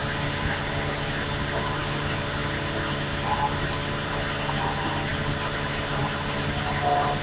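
Steady background hum and hiss, with a few faint, brief tones now and then.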